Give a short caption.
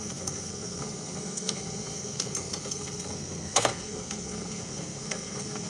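Tap water running steadily from a faucet into a utility sink, with small clicks of handling.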